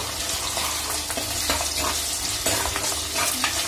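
Sliced garlic, green chillies and curry leaves sizzling steadily in hot oil in an earthenware pot, with a few light scrapes of a steel spoon stirring them.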